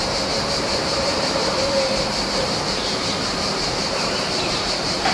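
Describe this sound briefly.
Steady, high-pitched chirring of insects with a fine, even pulse.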